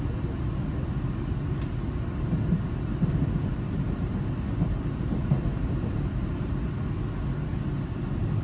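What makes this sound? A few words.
train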